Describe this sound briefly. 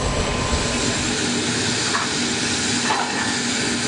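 Hovercraft engines and fans running steadily.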